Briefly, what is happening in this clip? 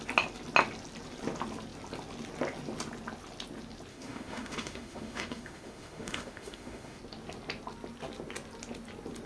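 Thick sauce simmering quietly in a metal pan while a wooden spatula stirs it, over a low steady hum.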